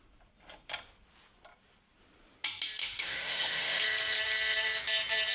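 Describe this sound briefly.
Scattered light clicks and scrapes of loose metal swarf being moved around the vise.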